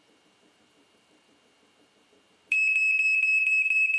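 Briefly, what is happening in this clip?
Black & Decker Flamebuster ionization smoke alarm sounding on its test button: a click as the button is pressed.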